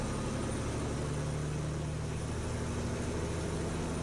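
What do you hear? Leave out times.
Straight-piped Caterpillar 6NZ inline-six diesel with a stage 1 turbo, heard inside the semi truck's cab while it pulls through the gears.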